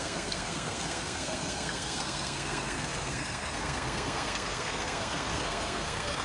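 Steady rush of water from a fountain splashing into its basin, an even noise with no distinct strokes.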